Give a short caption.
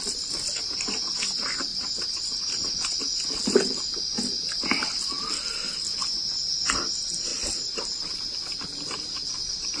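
Crickets chirping steadily behind close-up eating sounds from a man eating fish with bamboo shoots by hand: chewing, lip-smacking and fingers working the food on the plate, many short clicks and smacks.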